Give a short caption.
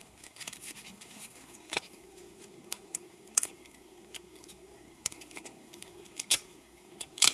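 A baseball card pack's wrapper crinkling and tearing open.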